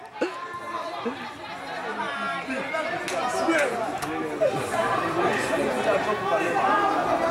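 Many voices talking at once: the overlapping chatter of spectators at an indoor soccer match, with no single voice standing out.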